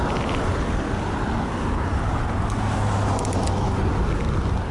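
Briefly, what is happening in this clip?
Wind rushing over the microphone of a camera riding on a moving bicycle, a steady loud rumble, with road traffic.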